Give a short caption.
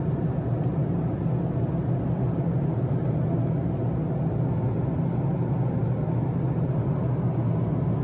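Steady cabin drone of a Boeing 767-400 in flight: engine and airflow noise heard from a passenger seat, a deep, even rumble with faint steady hums above it.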